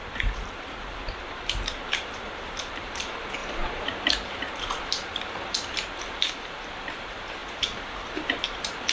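Eating sounds as several people eat chicken biryani by hand: irregular wet smacks and clicks of chewing, with fingers squishing through the rice.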